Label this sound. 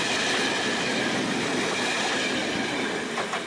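train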